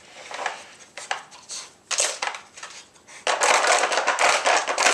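Plastic Dog Twister puzzle toy clattering and scraping on a tile floor as a puppy works its chambers to get at the kibble: scattered knocks at first, then a busy run of clatter from about three and a half seconds in.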